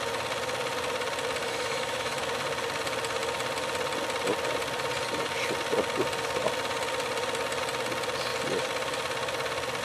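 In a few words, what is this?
machine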